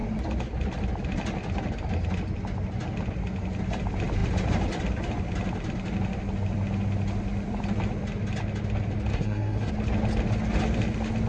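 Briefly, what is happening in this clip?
Military truck's engine running while driving on the road, with road noise throughout.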